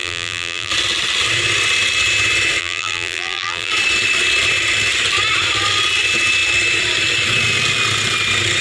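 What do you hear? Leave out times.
Corded electric hand mixer running steadily on its lowest speed with a steady high whine, its twin beaters whipping heavy cream and cocoa in a stainless steel bowl.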